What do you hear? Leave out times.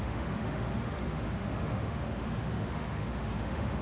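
Steady, loud drone of running air-conditioning machinery, heaviest in the deep bass.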